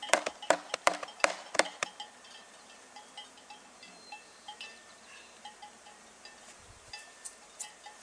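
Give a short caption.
A wooden bee package being knocked over the open hive to shake out honey bees that won't come out.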